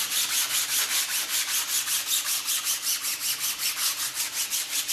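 Hand-sanding a fiberglass boat hull with coarse 60-grit sandpaper on a sanding block. It makes a rapid back-and-forth rasping, about five or six strokes a second, keying the cured laminate ahead of bonding.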